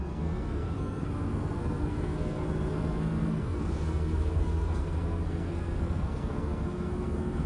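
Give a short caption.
Cummins ISCe 8.3-litre diesel engine and ZF Ecomat five-speed automatic gearbox of a Transbus ALX400 Trident bus, heard from inside the saloon while under way, running steadily with a thin whine above the engine note.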